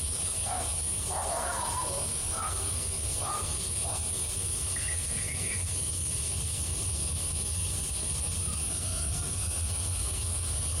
義民路二段380巷57弄, Xinpu Township - High speed railway
Near the tunnel, birds call, Cicadas sound, High speed railway, The train passes through, Zoom H2n MS+XY